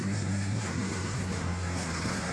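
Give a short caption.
City road traffic, with car and motorcycle engines running close by, heard from a moving bicycle with wind rushing over the microphone. The sound is steady, with a low engine hum that comes and goes.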